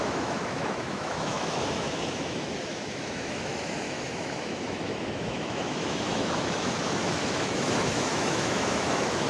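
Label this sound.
ocean waves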